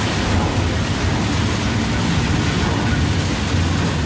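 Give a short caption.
Almond cracking and sieving line running: a steady low machine hum under a dense, continuous rattle of almond kernels and broken shells pouring over vibrating metal sieves.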